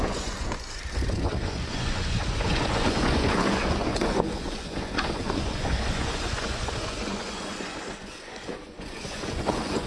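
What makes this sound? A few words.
bike ride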